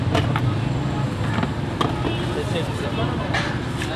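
Steady low rumble of road traffic with a few sharp clinks of steel serving utensils.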